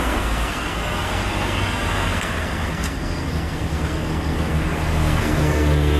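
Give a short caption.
Road traffic on a town street.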